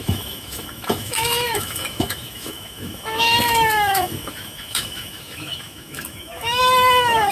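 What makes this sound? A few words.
cat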